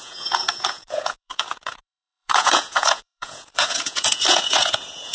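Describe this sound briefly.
A sheet of paper rustling and crackling as it is lifted, turned and folded by hand: clusters of quick crackles with short pauses between them.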